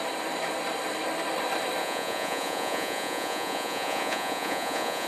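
Propane hand torch serving as the burner of a five-brick firebrick forge, its flame burning into the chamber with a steady rushing hiss.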